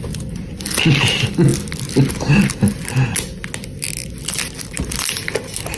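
Clear protective plastic film being peeled off the steel bracelet and clasp of a new Seiko Samurai watch: crinkling and crackling plastic with scattered sharp clicks of handling.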